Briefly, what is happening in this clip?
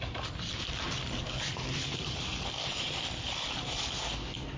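Close-up eating sounds: spaghetti being chewed, with many short wet mouth smacks and clicks at an uneven pace and occasional utensil clicks against the dish.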